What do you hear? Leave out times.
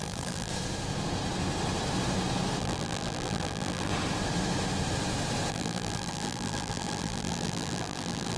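Industrial woodworking sanding machine running: a steady rushing noise with a constant whine from its motors and spinning rollers.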